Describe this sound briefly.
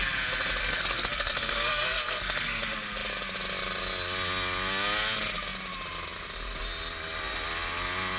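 Go-kart engine heard from onboard while lapping a circuit.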